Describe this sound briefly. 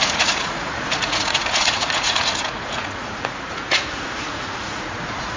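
Dry cat kibble rattling in a plastic tray in two spells of short clicks.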